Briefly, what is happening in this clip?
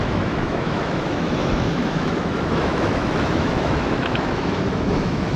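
Ocean surf washing against a rocky shore, a steady wash of water noise, with wind buffeting the microphone.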